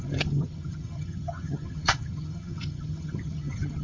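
Steady low rumble of a boat out on the open water, with wind and water against the hull, and a single sharp click about two seconds in.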